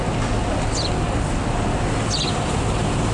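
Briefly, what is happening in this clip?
House sparrows chirping.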